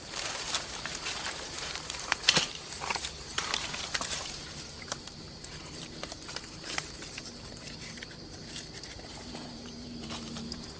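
Dry leaf litter rustling and crackling under bare feet as a person steps and crouches, with a sharp crack about two and a half seconds in, then lighter, sparser rustling from hand movements. A steady high-pitched drone sits underneath throughout.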